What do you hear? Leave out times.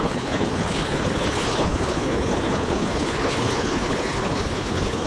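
Sea surf breaking and washing over rocks close by, with wind buffeting the microphone.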